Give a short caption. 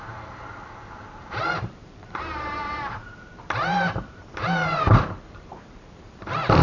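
Cordless drill-driver driving screws into wood in about ten short trigger pulls, the motor's pitch rising and falling within each run.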